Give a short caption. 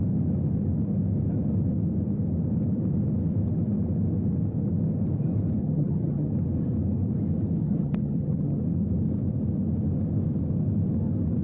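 Twin CFM56-5B turbofans of an Airbus A319-111 at takeoff thrust, heard from a cabin seat over the wing during the takeoff roll: a loud, steady roar.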